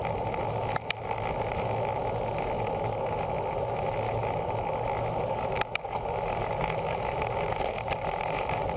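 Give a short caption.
Steady wind and road noise from a road bicycle moving at speed, muffled rumble heard on the ride-along camera's microphone, with a few brief clicks.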